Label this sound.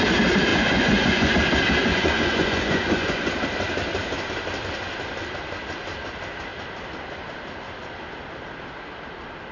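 freight train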